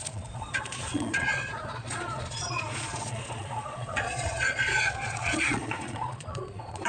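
Steel spatula scraping and clinking on an iron griddle as a rolled semolina pitha is turned and lifted onto a steel plate, with the loudest clinks about four seconds in and near the end. Birds call in the background.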